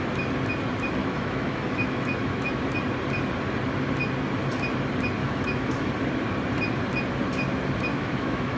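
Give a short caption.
A 43S+ continuous inkjet coding printer running with a steady mechanical hum.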